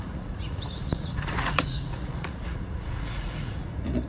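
Cats eating wet food from plastic tubs: scattered sharp clicks and mouth sounds. A short, wavering bird chirp about a second in, over a steady low hum.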